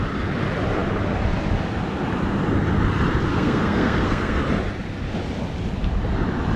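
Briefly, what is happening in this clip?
Small waves breaking and washing up a sandy beach.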